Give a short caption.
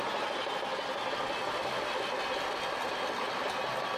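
Shantui crawler bulldozer's diesel engine running steadily as it moves, with its steel tracks clattering.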